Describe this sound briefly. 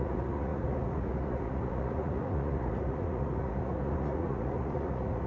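Steady cabin noise of an Airbus A320-family jet airliner in flight: an even roar of engines and rushing air, with a steady hum running through it.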